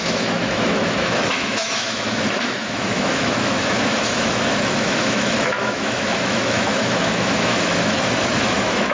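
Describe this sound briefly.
Mereen-Johnson rip saw and its FastTrack infeed conveyor running steadily: a loud, continuous machine noise with a thin high whine, dipping briefly a few times.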